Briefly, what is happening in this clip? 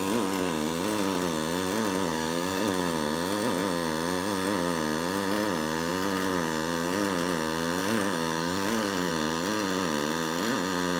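Pulsed MIG welding arc on 5052 aluminum plate, fed with 0.047 in 5356 wire from a Miller XMT304 with an Optima single-pulse box.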